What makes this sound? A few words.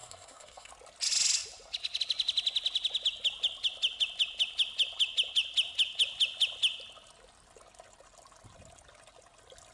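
water, bird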